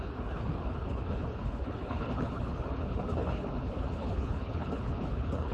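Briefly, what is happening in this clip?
Electric commuter train running along the track, heard from inside the front cab: a steady rumble of wheels on rail with a few light clicks.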